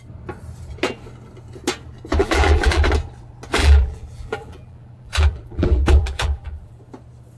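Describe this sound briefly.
Dishes and utensils being handled.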